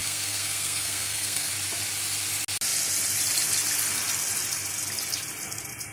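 Soaked tamarind juice poured and squeezed by hand into a pot of fish curry, the liquid splashing over the fish and masala. The pot sizzles under a steady low hum, and the pouring tails off near the end.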